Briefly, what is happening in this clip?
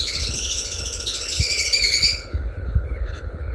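Caged lovebirds calling.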